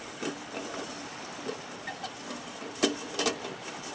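Dry-roasting pieces of dandelion root in a pan, stirred so they click and tap irregularly, with a cluster of sharper clicks a little past the middle.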